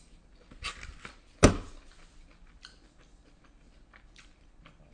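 A person chewing and biting soft, cheesy tater tots, with small wet mouth clicks throughout and one sharp, loud click about one and a half seconds in.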